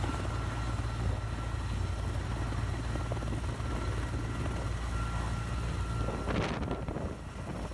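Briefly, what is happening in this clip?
Sikorsky S-64 Skycrane helicopter taking off.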